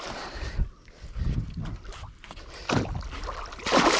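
A big hooked snakehead thrashing and splashing at the surface right beside a small boat, with irregular dull knocks. A loud burst of splashing comes near the end.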